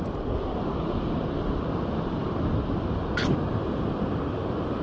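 Steady rushing of wind buffeting the microphone mixed with water running over a low river weir, with one short click about three and a half seconds in.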